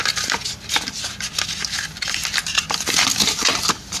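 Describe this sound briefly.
Cardboard and plastic watch packaging being handled as a smartwatch is worked out of its box insert: continual crinkling and rustling with many sharp little clicks and snaps.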